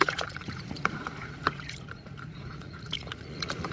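Liquid sloshing in a plastic bowl as a plastic action figure is pushed under and swished around, with scattered sharp clicks and small splashes over a steady low hum.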